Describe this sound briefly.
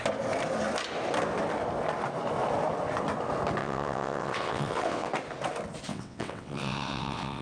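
Skateboard wheels rolling on concrete, cut by many sharp clacks of the board popping, landing and slapping the ground.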